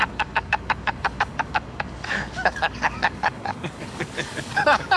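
A man laughing hard and long, a rapid, even run of 'ha's at about five a second that breaks up about two seconds in into looser, uneven laughter.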